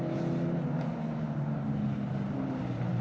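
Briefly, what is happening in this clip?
Engines of a pack of small old saloon race cars running hard together. Several engine notes overlap, each pitch rising and falling as the cars rev and change gear.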